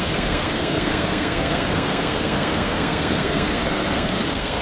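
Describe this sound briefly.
Large waterfall pouring close by: a steady, loud rush of falling water.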